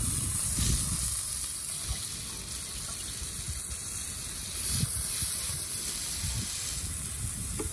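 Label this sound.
frying food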